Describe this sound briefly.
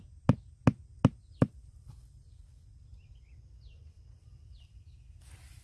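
A hammer driving a small wooden stake into the ground.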